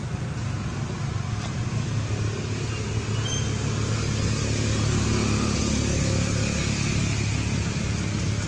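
A motor vehicle's engine running, a steady low hum that swells a little about halfway through.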